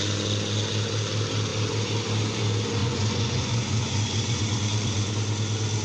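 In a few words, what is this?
diesel engine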